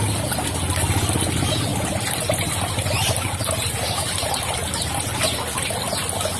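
Steady trickle of running water, typical of an aquaponics system's water flow, with a low steady hum and a few faint clicks.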